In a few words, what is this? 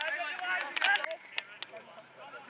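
voices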